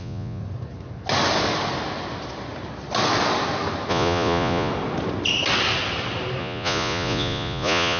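Badminton rally: rackets hitting the shuttlecock about six times, one to two seconds apart, each sharp crack echoing through the large hall.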